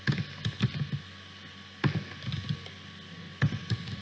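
Typing on a computer keyboard: quick runs of keystroke clicks in three short bursts with pauses between.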